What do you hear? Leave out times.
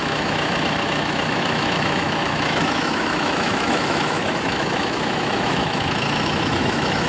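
John Deere 5100E tractor's turbocharged four-cylinder diesel running steadily while the tractor moves and works its front loader.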